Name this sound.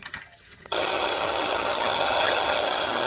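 balloon pump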